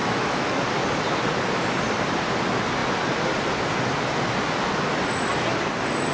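Steady rushing outdoor background noise with no clear source, and two short high falling chirps near the end.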